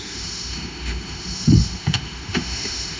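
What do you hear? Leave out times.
Farmgate wireless motion-detector alarm going off, set off by motion.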